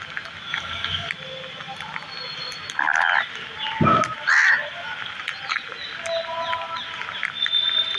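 A flock of rose-ringed parakeets feeding on scattered rice: many light clicks of beaks picking up grains, with two short harsh squawks near the middle and a low thump between them.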